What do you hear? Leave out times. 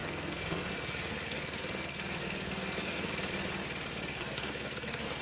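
Craftsman 524 snowblower's 5 hp Tecumseh single-cylinder engine running steadily.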